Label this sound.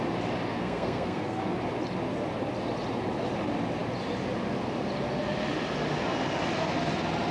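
street traffic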